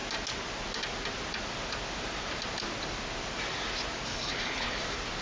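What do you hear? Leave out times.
Screwdriver and mounting screw clicking against the sheet-metal drive cage of a computer case while a hard drive is screwed in.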